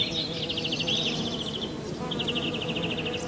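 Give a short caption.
Honeybees buzzing at the hive: a steady swarm hum, with closer buzzes rising and fading again and again as bees pass near.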